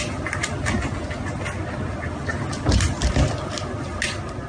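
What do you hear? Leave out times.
French bulldog puppy scrabbling in a plastic basin and clambering out onto a tiled floor: faint scattered clicks and scuffs of claws.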